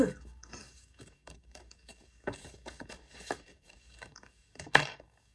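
Paper cash and envelopes being handled and shuffled, with light rustles, taps and clicks, and one sharp knock about four and a half seconds in.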